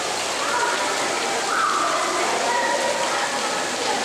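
Steady rush of running water, with faint, indistinct voices over it.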